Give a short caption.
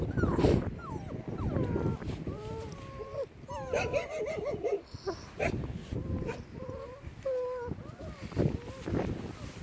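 Six-week-old Bernese mountain dog puppies whimpering and yipping.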